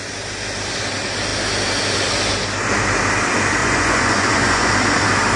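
ASUS ROG Strix Scar G732 gaming laptop's cooling fans blowing hard, a steady rushing hiss that grows louder and is strongest from about three seconds in. The fans are at high speed because the laptop is working flat out mining cryptocurrency; the owner calls them really loud.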